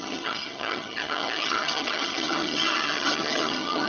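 Soft rustling and handling sounds of paper as a sheet or envelope is passed across a desk and taken in hand, over a steady hiss.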